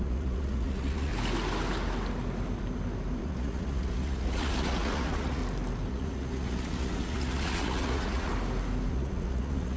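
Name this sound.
waves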